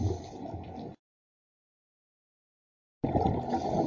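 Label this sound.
scuba bubbles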